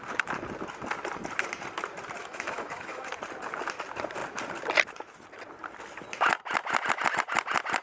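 Running footsteps through grass with gear rattling, a single sharp crack about four and a half seconds in, then a rapid string of airsoft rifle shots, about eight a second, through the last two seconds.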